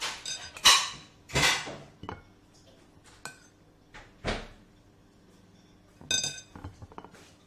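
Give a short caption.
Hands rolling stuffed grape leaves on a plate: scattered crinkles, taps and clinks against the plate.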